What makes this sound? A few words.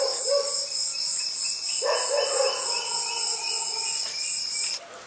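cricket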